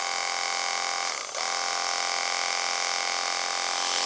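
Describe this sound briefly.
The electric pump motor of a 21 V cordless pressure washer running with a steady whine while priming, drawing water up the suction hose before any spray comes out.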